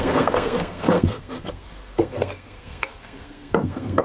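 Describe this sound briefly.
Wooden router-fence parts being shifted and knocked about on a router table.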